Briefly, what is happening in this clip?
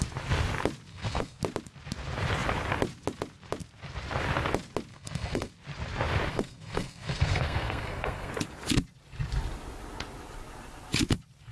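Fireworks firing and bursting close to the launch batteries.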